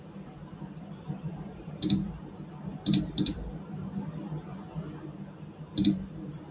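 Computer mouse clicks: four sharp clicks, each a quick press and release, at irregular spacing, the second and third close together, over near silence.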